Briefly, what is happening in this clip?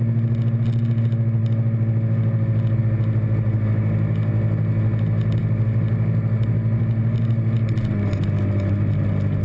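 ATV engine running steadily while riding along, heard close up from the handlebars.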